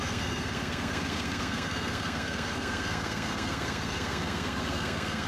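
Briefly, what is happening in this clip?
Engine of a 7¼-inch gauge BR Class 03 outline miniature shunting locomotive running steadily as the loco travels along the track, heard close up from on board. The pitch stays even, with no revving or stops.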